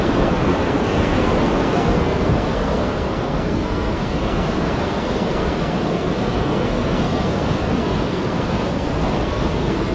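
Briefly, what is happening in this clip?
Ocean surf breaking on the beach, with wind buffeting the microphone. The wash rises and falls.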